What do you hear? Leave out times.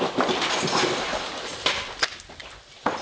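Stones and mortar rubble being worked loose from the top of a rubble-stone wall: irregular sharp knocks and clatter of stone.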